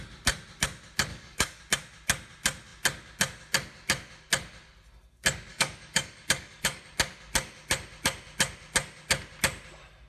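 A 1-pound hammer striking an extension on a seal installer, steady metallic taps about three a second, driving a new rear axle seal into the Ford 8.8-inch differential housing. The taps break off for about a second midway, resume, and end with one last strike near the end.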